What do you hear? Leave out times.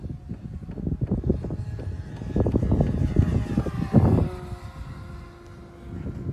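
Electric RC Spitfire on a 5S battery making a low pass.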